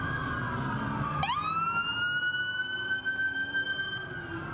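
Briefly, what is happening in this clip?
Several police car sirens wailing at once, their rising and falling tones overlapping out of step, over a low rumble of engines.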